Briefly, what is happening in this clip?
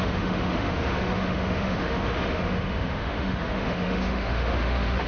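Small crawler tractor's engine running steadily as it works to shift a building.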